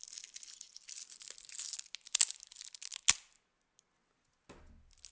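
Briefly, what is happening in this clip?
Thin plastic straw wrapper from a juice box crinkling and tearing close to the microphone.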